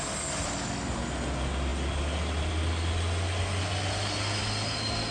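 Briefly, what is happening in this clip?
Hino car-carrier truck's diesel engine running as the loaded truck drives past, over steady road noise.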